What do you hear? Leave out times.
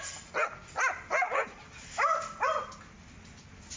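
Dog barking at another dog.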